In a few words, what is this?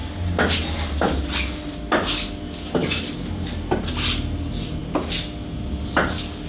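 footsteps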